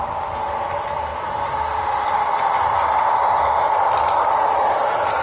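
Rivarossi ALn 668 model diesel railcar running by on the track, its Marmodel sound decoder playing the railcar's diesel engine sound through the model's small speaker. It grows louder as the railcar passes close, about four seconds in, then eases off.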